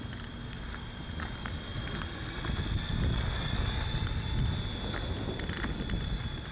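Wind buffeting the microphone of a small handheld camera, a low rumble that gets stronger about two and a half seconds in, with scattered light handling clicks and a thin steady high-pitched whine.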